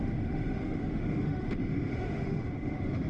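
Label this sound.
vehicle engine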